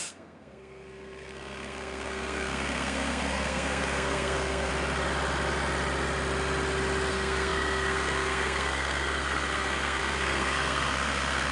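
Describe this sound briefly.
Sullair 185 CFM portable air compressor running.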